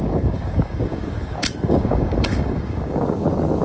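Two sharp cracks of PCP air rifle shots, a little under a second apart, over a low rustle.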